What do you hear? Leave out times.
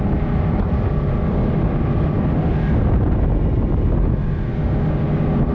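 A motor running steadily at a constant pace, loud and close, with wind on the microphone.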